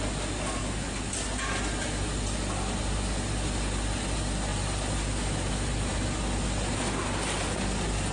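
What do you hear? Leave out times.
Steady low hum of the tube ice machine's refrigeration plant running.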